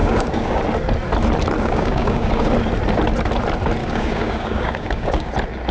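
Mountain bike rolling fast down a loose gravel and dirt trail: knobbly tyres crunching over stones, with frequent sharp rattles and knocks from the bike over bumps.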